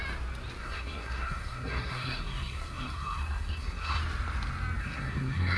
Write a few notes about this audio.
soundmap: cologne/ nrw, atmo trude herr platz, morgens, spielende kinder vom kindergarten zugweg, project: social ambiences/ listen to the people - in & outdoor nearfield recordings